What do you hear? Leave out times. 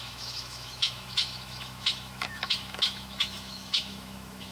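Young swallows calling.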